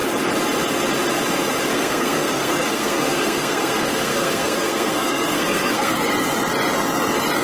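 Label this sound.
gas torch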